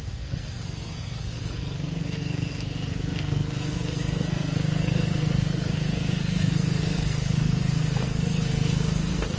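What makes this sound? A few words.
vehicle engine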